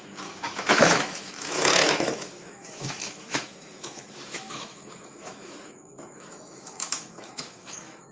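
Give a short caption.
Hands handling cardboard and plastic packaging: a string of small clicks and taps.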